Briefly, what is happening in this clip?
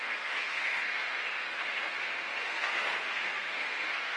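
Shinkansen 300 series bullet train passing at high speed.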